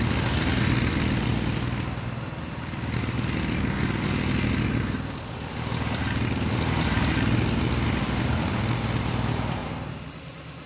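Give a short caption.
An engine running, swelling and easing off in waves.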